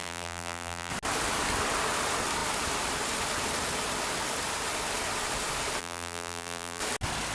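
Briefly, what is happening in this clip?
Water running and splashing down a stepped stone cascade fountain: a steady rushing noise, broken by a few abrupt cuts.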